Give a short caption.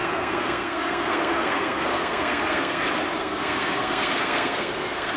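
Airbus A330-200 twin-engine jet airliner on landing approach flying past low.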